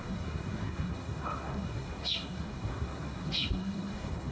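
A bird chirping faintly: two short, high chirps that fall in pitch, just over a second apart, over a low steady hum.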